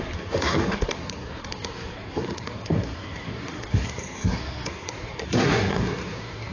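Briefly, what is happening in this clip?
Scattered knocks and taps of siding panels being handled and set against a house wall.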